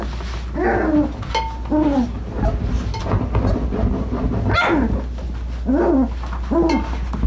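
Five-week-old Australian labradoodle puppy barking: short yapping barks about one a second, the loudest and sharpest about four and a half seconds in.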